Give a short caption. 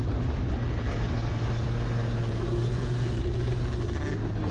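Lambretta racing scooter's single-cylinder two-stroke engine running hard, heard from onboard over wind rush. The revs drop and climb again several times.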